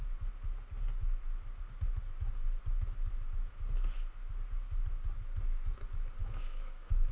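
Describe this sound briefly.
A pen writing on paper laid on a desk: a quick, irregular run of soft knocks from the pen strokes on the tabletop, with faint scratching of the tip.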